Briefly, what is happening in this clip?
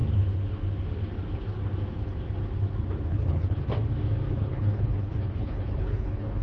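Dielectric coolant boiling in a two-phase immersion cooling tank around overclocked Whatsminer M30S++ bitcoin miners, with a steady low hum.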